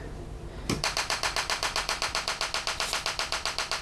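Homemade TEA nitrogen laser firing: a rapid, even train of sharp electrical snaps, about ten a second, starting about a second in.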